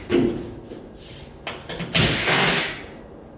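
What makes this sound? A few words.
drill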